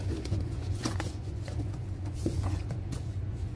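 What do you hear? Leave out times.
Cardboard box and paper being handled: scattered knocks, scrapes and paper rustles as the packing is rummaged and a printed manual is pulled out, over a steady low hum.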